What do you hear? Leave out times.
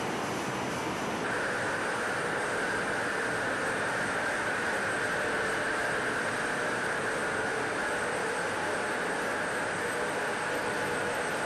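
Steady, loud noise of production-line machinery in a cathode-ray-tube factory, an even rush with a steady hum and whine.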